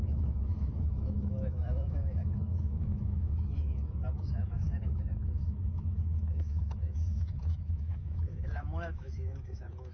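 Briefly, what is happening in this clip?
Steady low rumble of road and engine noise inside a moving car's cabin, with a woman's voice talking faintly over it.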